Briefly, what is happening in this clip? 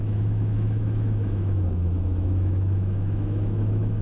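Cummins ISL inline-six diesel in a 2006 Orion VII bus idling.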